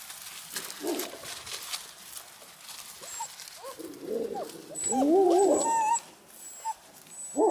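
Central Asian Shepherd puppies whining and yelping in wavering, rising and falling calls, loudest about four to six seconds in, with another short yelp near the end.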